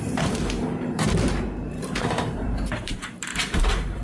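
Soft footsteps on a wooden floor: a few scattered light taps and knocks over quiet room tone.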